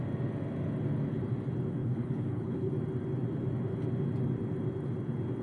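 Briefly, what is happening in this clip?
MG ZS cruising, heard from inside the cabin: a steady rumble of tyre and engine noise.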